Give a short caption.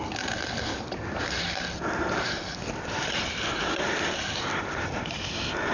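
Black plastic head being screwed by hand onto a deionizer resin tank: uneven scraping and clicking of the plastic threads and hands on the housing.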